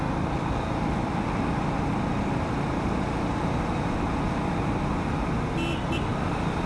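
Steady wind and road noise of a motorcycle ride picked up by the rider's action camera. A vehicle horn gives a short double toot about five and a half seconds in.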